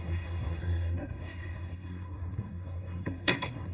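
A few sharp clinks of a utensil against a metal pressure cooker as fried soya chunks are tipped in onto the cooked pulao, the loudest two close together near the end, over a steady low hum.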